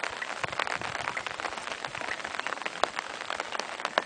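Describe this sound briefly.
Steady, dense pattering of many small irregular ticks.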